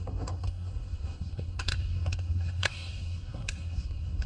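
A handful of sharp metallic clicks and knocks, the loudest about three seconds in, as the barrels of a freshly rejoined side-by-side shotgun are fitted back onto the action. A steady low hum runs underneath.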